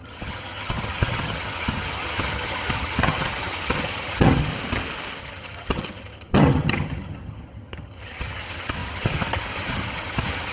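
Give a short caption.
Fireworks display.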